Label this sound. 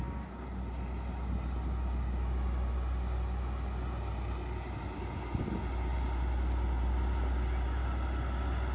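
heavy machinery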